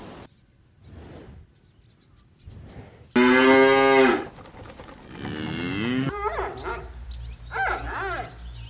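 Cows mooing: a loud, level moo about three seconds in, a second moo falling in pitch a couple of seconds later, then shorter calls over a low rumble near the end. A short hiss comes first.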